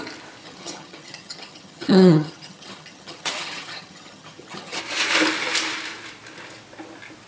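A person eating stir fry: chewing and mouth sounds with small clicks, and a brief falling 'mm' about two seconds in.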